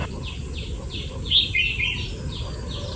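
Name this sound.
rooster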